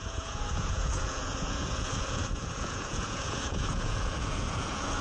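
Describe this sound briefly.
Wind buffeting the microphone and the rumble of a Onewheel XR's treaded tyre rolling on asphalt while riding along a city street.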